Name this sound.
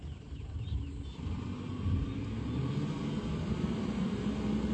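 truck engine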